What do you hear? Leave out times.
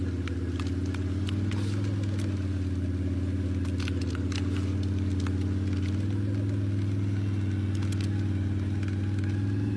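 Quad bike engine running steadily as the bike drives across rough pasture, with scattered clicks and rattles over it.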